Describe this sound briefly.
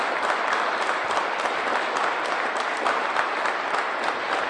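Audience applauding: sustained, dense clapping from many hands at a steady level.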